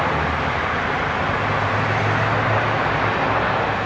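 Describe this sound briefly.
Road traffic noise from a busy multi-lane road.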